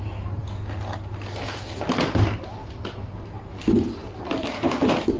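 Cardboard and plastic toy packaging being handled: irregular rustling and scraping, with a sharp thump about three and a half seconds in.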